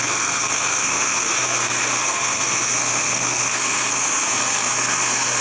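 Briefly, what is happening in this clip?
Small Stirling hot-air engine with a vertical crankshaft and horizontal flywheel running: a steady, even mechanical whirr and rattle with a strong high hiss.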